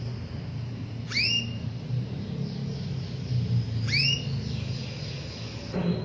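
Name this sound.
canary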